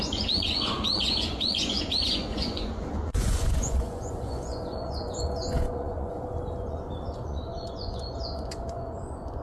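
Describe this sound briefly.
Woodland songbirds chirping.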